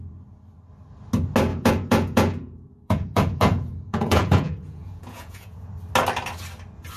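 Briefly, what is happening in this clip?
An aerosol can hisses briefly as it sprays the car's tar sound-deadening mat on the steel floor pan, frosting it white.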